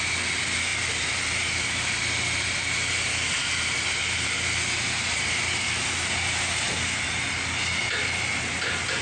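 Self-serve car wash high-pressure wand spraying water: a steady hiss with a low hum underneath, and a few light clicks near the end.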